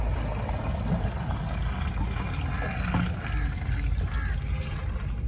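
Buffalo milk being poured out of a steel milk pail onto a weighing scale: a steady pouring splash.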